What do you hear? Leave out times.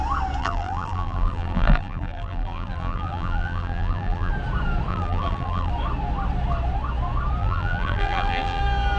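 Fire engine siren heard from inside the cab.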